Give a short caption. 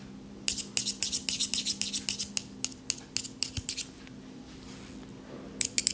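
Thin metal tools clicked and scraped against each other close to the ear as an ASMR trigger.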